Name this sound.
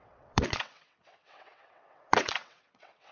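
rifle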